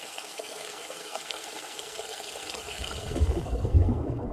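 Rushing, gurgling water, hissy at first and turning into a deeper rumbling swell from about three seconds in.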